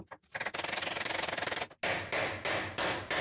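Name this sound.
hammer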